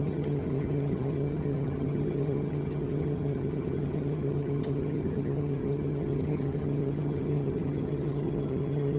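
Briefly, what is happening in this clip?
Airbus A321neo cabin noise in flight: the steady, low rumble of engines and airflow heard from a passenger seat, with a few faint ticks.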